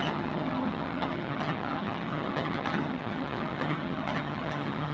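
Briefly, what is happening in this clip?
Small open-carriage tourist train rolling slowly past close by on its jetty track: a steady rumble of wheels on rail, with irregular sharp clicks from the wheels over the rail joints.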